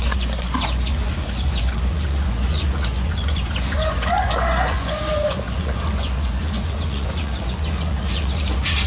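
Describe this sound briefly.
Birds calling, most likely poultry: many short, high chirps falling in pitch.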